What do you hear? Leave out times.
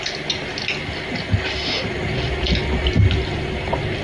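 Crisp pani puri shells crunching and cracking, with close-up chewing and mouth sounds.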